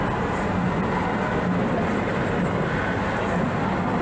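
Steady background noise: a low hum under an even hiss, with no distinct events.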